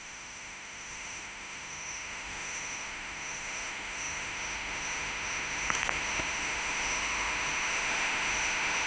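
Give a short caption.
Night insects such as crickets chirping faintly.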